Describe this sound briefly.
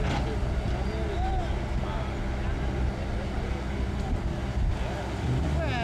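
Compact track loader's engine running steadily as it works, with a few sharp knocks along the way.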